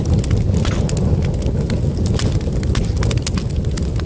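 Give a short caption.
Wood fire crackling.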